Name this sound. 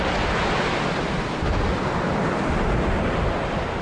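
ocean waves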